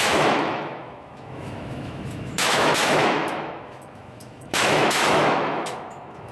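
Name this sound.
handgun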